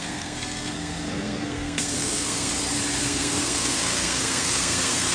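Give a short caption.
Janilink carpet extractor working a carpet: the machine's motor hums steadily throughout.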